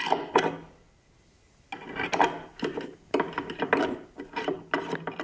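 Scraping and rubbing as the grinding-stone roller assembly of a Meenakshi and Meenakshi MM10 table-top wet grinder is seated and twisted to lock in its stainless steel drum. A short scrape, a pause of about a second, then a run of uneven scrapes.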